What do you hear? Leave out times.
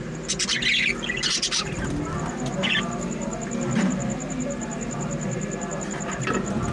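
Budgerigars chirping in an aviary.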